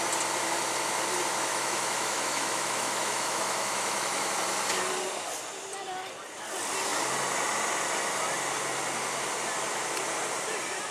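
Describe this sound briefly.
A MacDonald Johnston MNL front-loader garbage truck on a Mitsubishi FUSO chassis.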